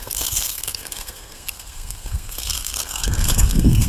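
Dry, dead sunflower leaves and stalks crackling and rustling as a person pushes through them on foot, with scattered small snaps.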